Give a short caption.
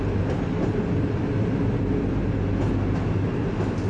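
Passenger train hauled by a PKP EP07 electric locomotive running in beneath, with a steady rumble of wheels on the track.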